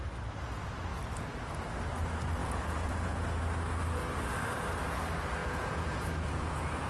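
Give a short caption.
Road traffic running steadily.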